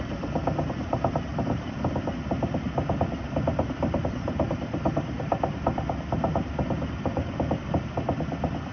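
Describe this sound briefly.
Ashford e-Spinner electric spinning wheel running steadily: its small motor and whirling flyer give a quiet, even whir as yarn is spun onto the bobbin.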